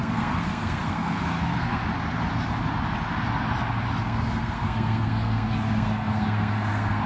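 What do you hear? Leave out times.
Low, steady engine hum of a vehicle.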